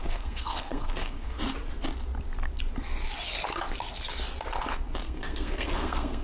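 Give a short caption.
Close-miked eating.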